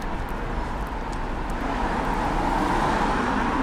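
Street traffic: a steady rumble with a motor vehicle's engine running close by, its hum growing stronger from about halfway through.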